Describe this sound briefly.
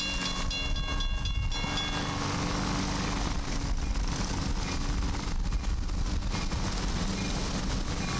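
Pair of EMD GP38-2 diesel locomotives approaching with their V16 engines running and a rising rumble of wheels on rail.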